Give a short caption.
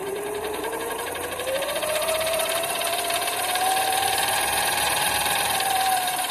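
Microlux 7x16 variable-speed mini lathe spinning up under its speed knob.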